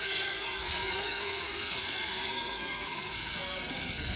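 Fire extinguisher discharging in a steady, continuous hiss, aimed at a fire still burning under a car trailer.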